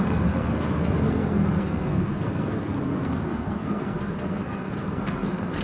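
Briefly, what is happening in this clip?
Heuliez GX 327 city bus engine running with a steady low drone.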